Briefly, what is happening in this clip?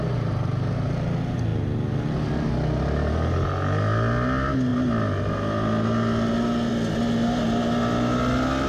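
Yamaha R15 V3's 155 cc single-cylinder engine heard onboard, pulling away and accelerating through the gears, the pitch climbing and dropping at each shift.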